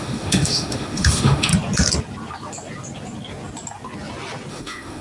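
A handful of faint computer keyboard keystrokes typing a short code, then the sound cuts out to dead silence a little over one and a half seconds in.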